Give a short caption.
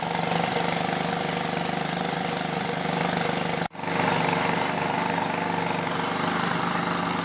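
Small engine-driven water pump running steadily, drawing water out of a concrete well through a suction hose.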